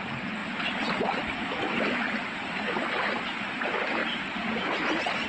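Shallow river water gurgling and splashing over rocks: a steady rush with many small, irregular splashes.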